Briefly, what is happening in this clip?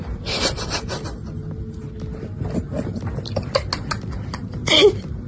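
Thin plastic glove and bag crinkling in clicks and crackles around a lump of food held out to a cat.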